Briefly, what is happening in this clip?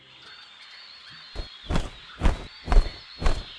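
Brand sound logo.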